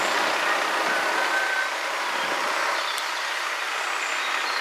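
Level crossing road alarm sounding steadily as the road warning lights come on.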